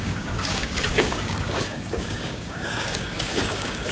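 Steady low wind and water noise around a small boat, with a few short, faint clicks and knocks.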